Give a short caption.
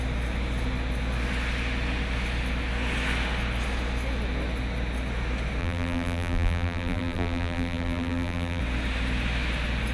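A steady low hum runs throughout.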